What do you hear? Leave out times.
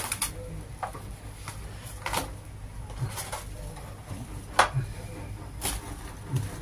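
Wire bird cage rattling in a handful of sharp, irregular knocks and clicks as an arm reaches in through the door and catches a woodpecker.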